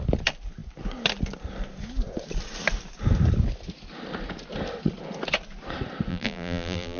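Trekking pole tips clacking on rock and hiking boots stepping on a stone-paved mountain trail: irregular sharp taps, about one or two a second. A short low rumble comes about three seconds in.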